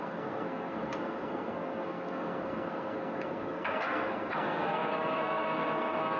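TOS Varnsdorf WHN9B horizontal boring mill's headstock drive running with a steady mechanical hum. About three and a half seconds in there is a short hissing burst and a click as the headstock selector knobs are worked, and after it a steady whine of several tones from the gearing sets in, a little louder.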